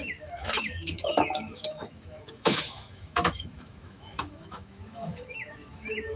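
A few sharp clicks and knocks from hand tools and cable being handled at an electrical box, the loudest a little under three seconds in, with small birds chirping in the background.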